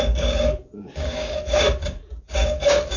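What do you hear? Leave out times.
Hand tool worked in fast back-and-forth strokes on a small part for a homemade adjustable peep sight. The strokes come in several runs with short pauses.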